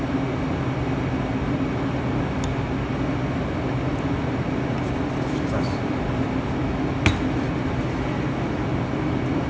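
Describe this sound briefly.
Steady hum and rush of a kitchen ventilation fan running without change.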